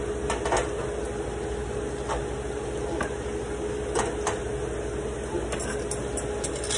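Glass bowls and a fork and spoon knocking and clinking as they are handled and set down, a few light knocks with the loudest cluster near the end, over a steady hum.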